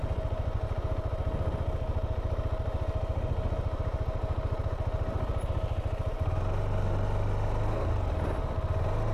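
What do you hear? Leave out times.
Motorcycle being ridden: a heavy low rumble of engine and wind noise.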